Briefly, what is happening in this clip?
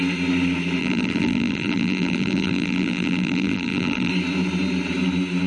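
Quadcopter drone's electric motors and propellers, heard from on board the drone: a loud, steady buzzing hum whose tones waver slightly in pitch as the drone flies.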